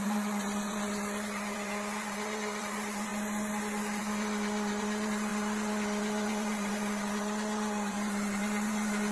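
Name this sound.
sander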